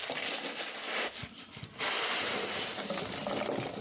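Packaging rustling and crinkling as it is handled and unwrapped, in two stretches with a brief pause about halfway.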